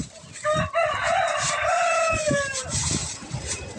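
A bird's single long call, held for about two seconds and dropping off at the end, over the crinkle and light knocks of plastic wrapping being handled.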